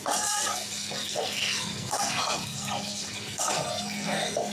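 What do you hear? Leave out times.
A metal spoon scraping and clinking against a metal cooking pot in irregular strokes as fried chicken pieces are stirred through thick masala, over a steady low hum.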